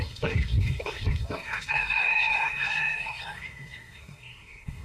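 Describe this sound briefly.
A rooster crowing: a few shorter calls.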